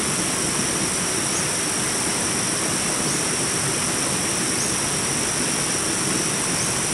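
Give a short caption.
Steady, high-pitched drone of an insect chorus, with faint chirps repeating at an even pace.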